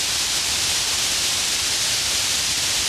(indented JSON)
{
  "title": "Former rail line, Jindřichovice pod Smrkem, Czechia - wind in the forest trees",
  "date": "2017-08-06 15:00:00",
  "description": "A mixed forest offers a slightly varied 'white noise' sound in the wind. Tascam DR-100 with primos.",
  "latitude": "50.96",
  "longitude": "15.28",
  "altitude": "418",
  "timezone": "Europe/Prague"
}